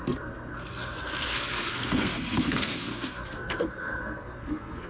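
Blocks of dyed gym chalk crushed and crumbled by hand, crunching and crackling with sharp snaps, densest about halfway through.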